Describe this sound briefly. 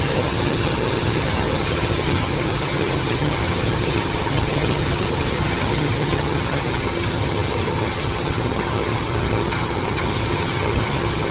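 Tractor-driven maize sheller running steadily, the tractor engine and the machine's threshing drum making one continuous mechanical noise.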